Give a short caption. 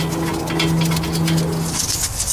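Light metallic clicks and ticks as a wheel hub bearing bolt is threaded in by hand through the steering knuckle.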